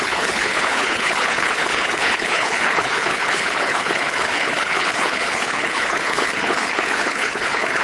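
Audience applauding: dense, steady clapping that starts suddenly.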